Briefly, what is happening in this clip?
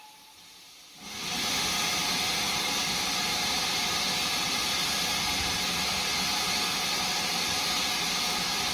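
Steam locomotive hissing steam steadily.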